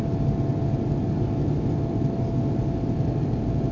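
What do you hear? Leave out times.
Steady drone of an airliner's engines and airflow heard inside the passenger cabin after takeoff, with a faint steady whine above the low rumble.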